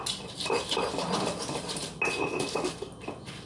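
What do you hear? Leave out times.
Stone pestle crushing and grinding shallots, garlic, chillies and ginger in a stone mortar (cobek and ulekan) to make spice paste.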